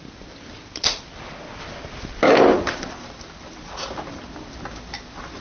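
A single sharp scissors snip through a syngonium stem about a second in, then a louder crunching rustle of chunky bark potting mix as cuttings are pushed into the pot, followed by faint small clicks and scrapes.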